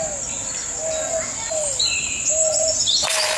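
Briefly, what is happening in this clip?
Birds chirping and calling over a steady high-pitched insect drone, with lower whistled calls repeating through the first part.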